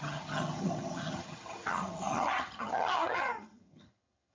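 Two dogs, a Puggle and a Dachshund/German shepherd mix, play-growling at each other as they wrestle, breaking into a quick run of short high yips about three seconds in.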